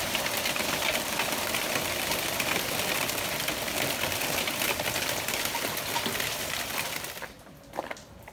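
Hail falling hard: a dense, fast clatter of many small hailstones striking the ground. Near the end it falls away sharply to scattered separate ticks.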